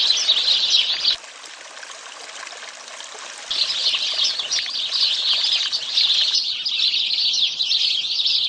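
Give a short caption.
Birds chirping and trilling rapidly.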